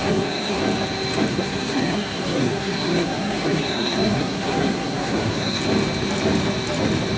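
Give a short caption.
Muffler-making machine running.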